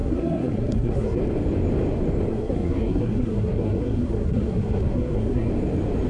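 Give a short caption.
Wind buffeting the microphone of a camera in flight on a tandem paraglider: a steady low rumble.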